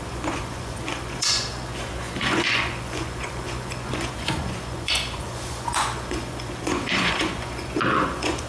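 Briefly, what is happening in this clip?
A person biting into and chewing green grapes.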